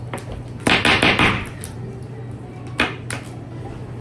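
A quick run of sharp knocks about a second in, then two more around three seconds in, over a faint steady hum.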